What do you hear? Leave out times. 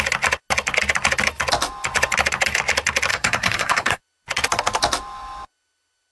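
Typing: a fast run of key clicks.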